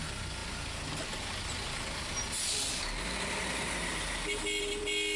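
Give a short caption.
Vehicle engine running in stopped traffic, heard from inside the cab.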